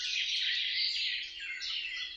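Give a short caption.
Several songbirds singing and chirping at once, a dense run of overlapping high phrases that goes on with only brief lulls.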